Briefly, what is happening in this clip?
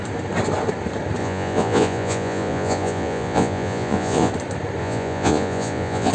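A cardboard carton being cut open and unpacked: irregular taps, scrapes and rustles of cardboard and packing tape as a box cutter slits the tape and the flaps are pulled open, over a steady background hiss.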